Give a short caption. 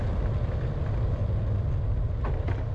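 Steady rumble of wind and road noise from a moving bicycle, picked up on the bike-mounted camera's microphone.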